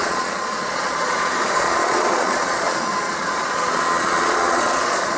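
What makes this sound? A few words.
vacuum cleaner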